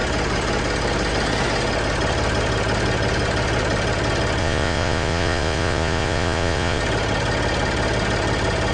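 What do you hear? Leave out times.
Old Massey Ferguson tractor engine idling steadily.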